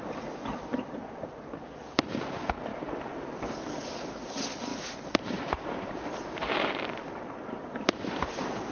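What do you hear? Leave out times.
Fireworks display.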